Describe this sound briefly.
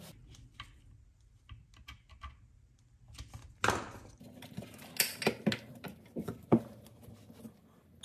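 Irregular light clicks, taps and scrapes of small metal parts handled and fastened by hand: brass screws and nuts fitted to an antique fire alarm's painted metal housing and a screwdriver working the terminals.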